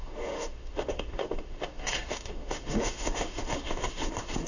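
Close-miked chewing of a mouthful of spicy stir-fried pork and glass noodles: wet mouth clicks and smacks in quick succession, with a sharper click about two seconds in.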